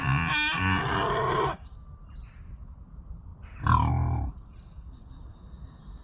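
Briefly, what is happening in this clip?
An animal calling repeatedly.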